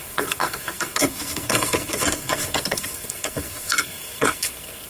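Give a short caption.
Irregular clicks, taps and short rustles of hands working with tools and wiring at a wall, with a few louder sharp clicks.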